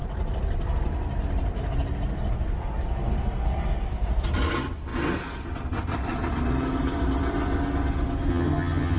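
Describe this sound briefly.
Car engine running at low speed, heard from inside the cabin as a loud, deep, steady rumble.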